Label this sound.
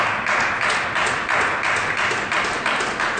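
applause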